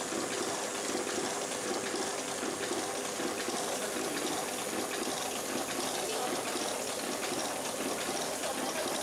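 Pen refill assembling machine running: a steady, dense mechanical clatter with a rushing hiss, unchanging throughout.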